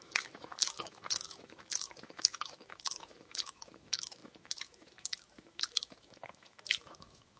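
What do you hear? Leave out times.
A person chewing a macaron close to the microphone.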